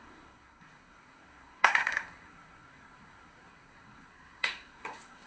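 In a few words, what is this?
dishes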